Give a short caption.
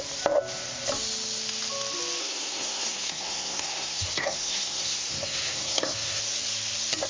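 Butter sizzling in a hot nonstick pot.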